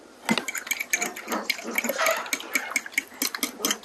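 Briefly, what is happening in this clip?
Kitchen handling sounds of food preparation: a short wash of running or splashing water.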